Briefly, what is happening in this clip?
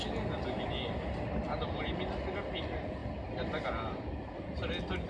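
A SAT721 series electric train running steadily, heard from inside the front car: a continuous rumble of wheels on rail and running gear, with passengers' voices talking in the background.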